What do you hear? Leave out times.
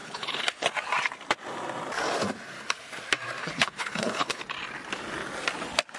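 Skateboard wheels rolling on concrete, broken by many sharp clacks of tail pops and board landings.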